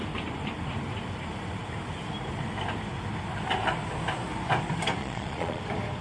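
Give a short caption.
Heavy diesel earthmoving machinery, an excavator and dump trucks, running with a steady low rumble.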